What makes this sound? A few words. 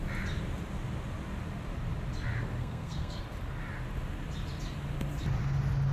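cat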